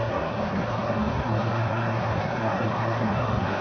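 Glass-lamination pre-press line running: the heating oven and roller conveyor give steady machine noise with a low hum.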